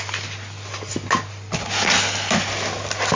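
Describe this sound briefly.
Cardboard box and its paper contents being handled.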